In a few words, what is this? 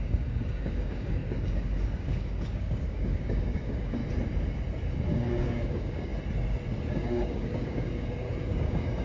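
freight train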